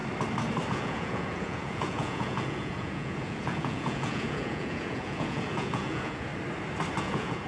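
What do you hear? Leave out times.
Freight train of covered hopper wagons rolling past close by: a steady rumble of steel wheels on the rails, with repeated short clicks as the wheel sets cross the rail joints.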